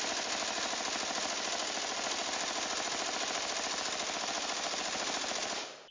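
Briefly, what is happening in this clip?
Full-auto AR-15 in 5.56 firing long, rapid continuous strings from a 90-round drum.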